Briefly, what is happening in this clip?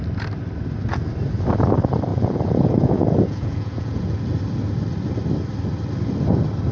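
Wind rushing over the microphone with the running of a small motorbike on the move.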